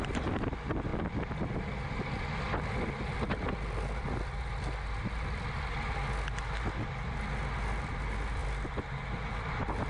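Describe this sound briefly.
Steady wind rush on an action camera's microphone riding with a road bike at about 30 mph, heaviest in the low rumble and unbroken throughout.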